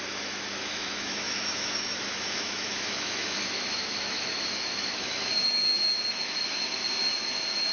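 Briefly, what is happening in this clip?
A large belt-driven machine powered by an electric motor runs with a steady, loud rushing noise and a thin high whine.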